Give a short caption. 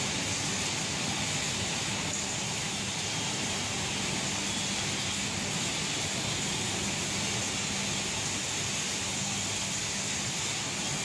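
Dust extraction plant running: a steady, loud machinery drone of its fans, with a low hum and a high hiss.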